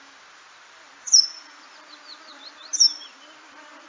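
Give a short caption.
Songbirds calling in a steady, repeating pattern.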